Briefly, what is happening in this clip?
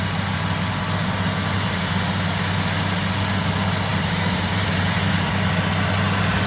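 Kubota combine harvester's diesel engine running steadily as it cuts rice, growing gradually louder as the machine drives closer.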